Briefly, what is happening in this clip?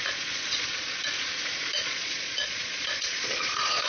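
A slotted metal spatula stirring capsicum and potato in a pressure cooker, with sharp clicks each time it knocks the pot, over a soft sizzle of frying vegetables.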